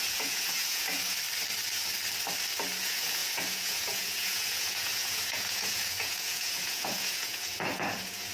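Chopped onion, garlic and curry leaves sizzling in oil in a metal kadhai, stirred with a wooden spatula that scrapes and knocks against the pan at irregular intervals, with two louder knocks near the end. The onion is being fried until soft for the tempering.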